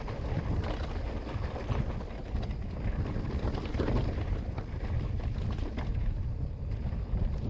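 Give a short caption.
Wind rumbling on the camera microphone and tyres rattling over a rough dirt singletrack as an electric mountain bike rides downhill, a steady noise with many small knocks through it.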